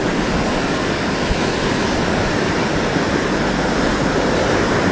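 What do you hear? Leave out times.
Ocean surf: waves breaking and washing in steadily, with wind gusting on the microphone now and then.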